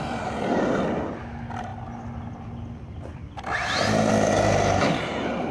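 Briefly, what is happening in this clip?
Electric motor and drivetrain of a VKAR Bison RC truck whining as it accelerates on asphalt in two runs, the pitch rising each time.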